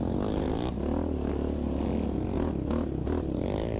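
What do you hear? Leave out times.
Yamaha Raptor 700R's single-cylinder four-stroke engine with an aftermarket Monster exhaust, heard from the rider's seat while riding trails; the engine pitch keeps rising and falling as the throttle is worked and the gears change.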